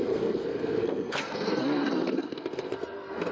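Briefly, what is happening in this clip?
Dirt bike riding along a bush road, its engine running under a steady, heavy rumble of wind on a moving microphone.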